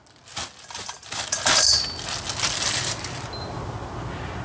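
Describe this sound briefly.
Kitchen prep sounds: dried squid strips handled in a stainless steel bowl, with water dripping and the bowl clinking against the board.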